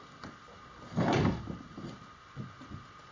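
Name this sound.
sandpaper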